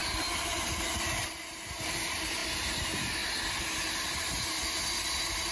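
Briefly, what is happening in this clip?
Locomotive-hauled container freight train passing.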